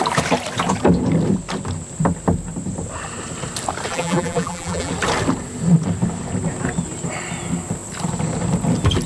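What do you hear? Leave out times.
A fiberglass sea kayak being paddled: the paddle blades dip and splash in irregular strokes, and water washes against the hull.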